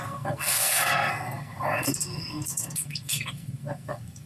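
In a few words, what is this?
hands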